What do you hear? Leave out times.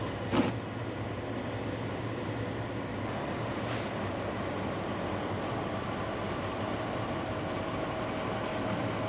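A steady low mechanical drone with a few knocks and rustles as a heavy tarp is handled on a flatbed trailer.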